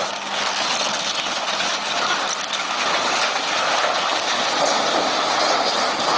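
A timber-and-sheet-metal tower is pulled over by a crane and breaks up as it collapses, giving scattered cracking over a loud, steady rushing noise.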